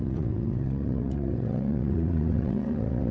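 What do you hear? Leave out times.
Jeep Grand Cherokee's 4.7-litre V8 heard from inside the cabin while it is driven off-road, revving up and dropping back over and over.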